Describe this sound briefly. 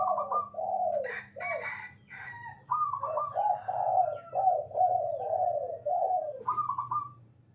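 Spotted doves cooing, phrase after phrase.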